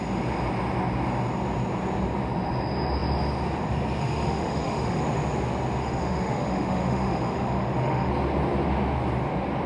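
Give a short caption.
Alstom Metropolitan C830 Circle Line metro train heard from inside the car: a loud, steady rumble of wheels and traction motors at speed.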